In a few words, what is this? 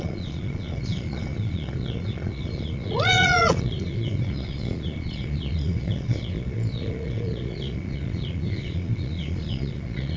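cat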